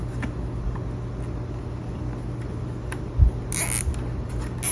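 A nylon cable tie pulled tight in two short zips, the first about three and a half seconds in, just after a low knock.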